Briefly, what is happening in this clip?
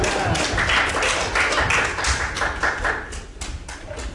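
Congregation applauding.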